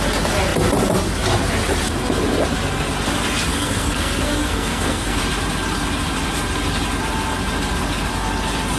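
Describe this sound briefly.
Chinese cleaver chopping through crusty roast pork belly onto a cutting board: irregular knocks and crunches.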